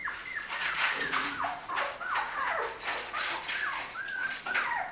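Nine-day-old puppies whimpering and squeaking: a string of short high calls, each falling in pitch, about two a second, with short rustling noises between them as the pups crawl over each other.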